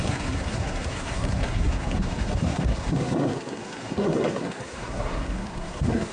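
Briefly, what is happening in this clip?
Scattered talk from people over a steady low rumble.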